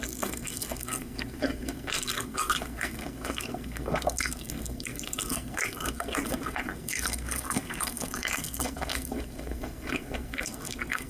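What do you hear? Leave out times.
Close-miked chewing and biting of skin-on sausages, with snappy casings giving wet clicks and crunches at an irregular pace.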